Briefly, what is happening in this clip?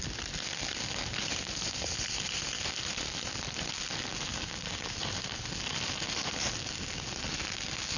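Beef steak sizzling on a wire grill over a wood campfire, with the fire crackling.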